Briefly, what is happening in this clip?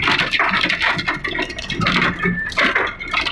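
Heavy rain and hail hitting a car, heard from inside: a dense hiss with many sharp ticks.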